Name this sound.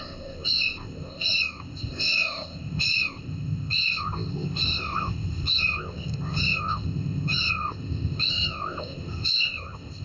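kitten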